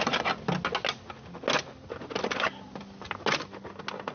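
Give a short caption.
Thin aluminum foil pan crinkling and crackling as it is turned over and a nail is pushed through it and wiggled around to punch holes.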